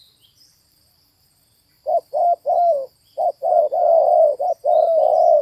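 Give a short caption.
Spotted dove cooing.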